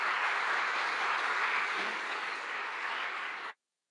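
Audience applauding steadily, cut off abruptly near the end.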